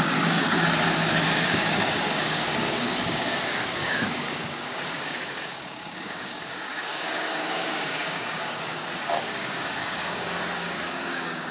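Pickup truck engine running as the truck drives through deep snow, loudest at first close by and fading as it moves off. A brief sharp sound about nine and a half seconds in.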